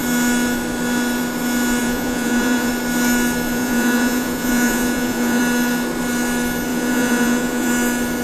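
Pulsed TIG welding arc from an ESAB Fabricator ET 410iP inverter welder, giving a steady low-pitched buzz set by the high pulse frequency. The buzz stops at the very end as the arc is broken.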